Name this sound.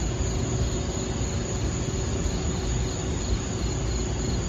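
cricket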